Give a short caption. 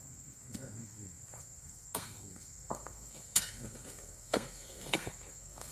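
Irregular knocks and thuds as oil palm fruit bunches are jabbed with a pointed pole and handled onto a truck, over a steady high insect whine.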